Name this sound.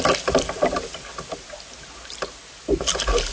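water splashing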